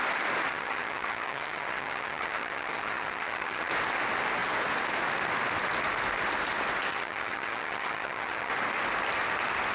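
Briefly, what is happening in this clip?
Audience applauding.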